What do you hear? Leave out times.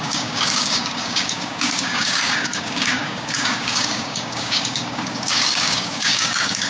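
Wheeled aluminium walker pushed along a concrete walkway in slow steps, with the tennis balls on its back legs scuffing, its frame clicking and rattling, and shoes shuffling between, an irregular run of small scrapes and clicks.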